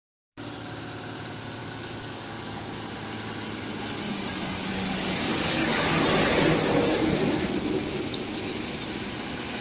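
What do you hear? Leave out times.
Heavy diesel machinery running steadily: a Vögele asphalt paver working behind a loaded tipper truck, a continuous engine hum under a rougher mechanical noise.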